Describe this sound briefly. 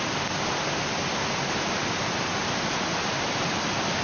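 A tiered mountain waterfall pouring into rock pools, giving a loud, steady rush of falling water.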